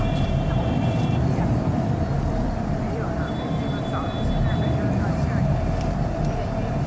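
Inside a moving tour bus: steady engine and road rumble with a constant hum, while a high-pitched vehicle horn outside sounds for over a second near the start and again around three and a half seconds in.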